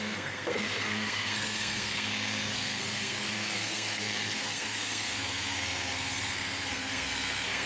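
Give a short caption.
Pressure washer spraying a high-pressure water jet against a boat's hull, a steady hiss over a low engine hum.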